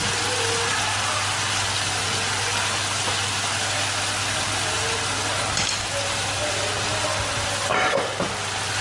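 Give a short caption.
Sliced onions sizzling steadily in oil in a steel kadai, with a few sharp taps of a spoon against the pan as ginger-garlic paste is dropped in.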